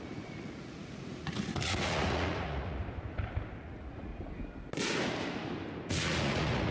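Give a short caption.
Aerial firework shells bursting, about ten sharp bangs at uneven intervals, each dying away in a long echoing tail. Some bangs come in quick pairs.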